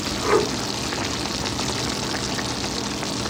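Pot of chicken pulao simmering on the stove: a steady sizzling hiss with small crackles as the last of the water cooks off around the rice.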